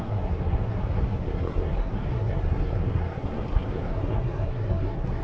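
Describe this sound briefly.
Inside the cab of a Kenworth W900L semi truck on the move: the diesel engine drones steadily with road noise.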